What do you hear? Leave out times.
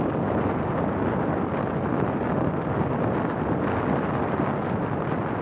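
Wind buffeting the microphone of a phone filming from a moving motorbike: a loud, steady rush with the bike's road and engine noise mixed in underneath.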